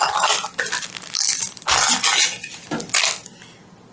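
Packets of diamond-painting drills and kit packaging being handled and set aside: a few short clinks and rustles over the first three seconds.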